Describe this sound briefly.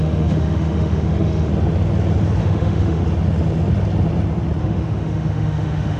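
Car engine and road noise while driving.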